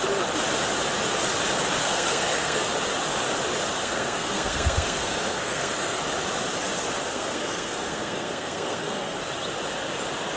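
A single sharp click, then a steady soft hiss of outdoor background noise that fades slowly.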